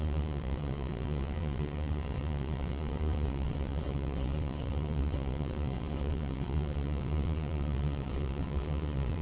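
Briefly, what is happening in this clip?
Vacuum filtration: liquid dripping through a Büchner funnel into a glass filter flask, with scattered small glass clinks and drips, over a steady low machine hum.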